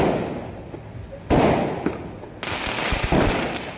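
Aerial fireworks going off: three loud bangs, at the start, about one and a half seconds in and about two and a half seconds in, each trailing off in a fading crackle.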